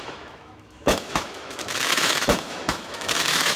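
Consumer aerial fireworks going off. A shot launches with a sharp thump and a fading hiss, then a series of sharp bangs overhead, some in quick pairs, with dense crackling between them as the stars burst.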